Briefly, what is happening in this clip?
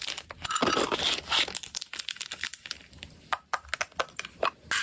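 Dry hamster food scooped with a spoon and poured into a glass jug: small hard cereal rings, and later pellet sticks, rattle and clink against the glass in repeated pours.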